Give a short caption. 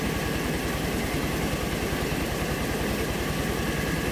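Engine-driven mobile rice milling machine running steadily under load, a loud dense mechanical noise.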